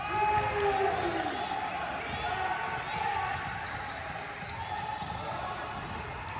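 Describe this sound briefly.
Basketball being dribbled and bouncing on a hardwood gym floor.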